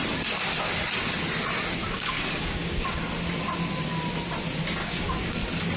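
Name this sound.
birds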